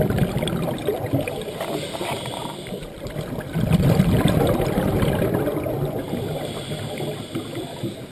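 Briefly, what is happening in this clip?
Scuba diver's regulator breathing, heard underwater.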